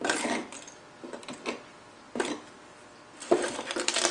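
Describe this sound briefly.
Irregular clinks, taps and clatters of hand tools and small objects being handled on a workbench.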